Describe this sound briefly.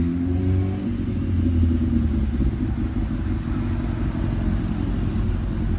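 Road traffic rumbling past.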